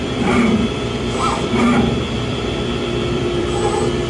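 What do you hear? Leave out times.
Walter Helitronic Power CNC tool grinder running, its grinding-wheel spindle and high-pressure coolant spray giving a steady whine and hiss with several steady tones.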